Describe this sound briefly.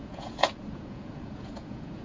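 Dry crumbs crunching and crackling under feet in socks on a wooden floor, in scattered short crackles.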